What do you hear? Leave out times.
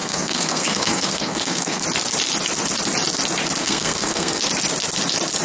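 Steady rain falling, with a dense patter of single drops dripping over an even hiss.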